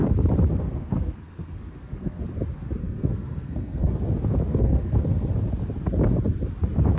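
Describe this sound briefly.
Gusty wind buffeting the microphone in uneven rushes.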